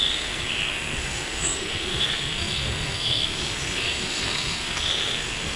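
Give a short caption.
Woodland songbirds calling and singing in short repeated phrases over a steady hiss.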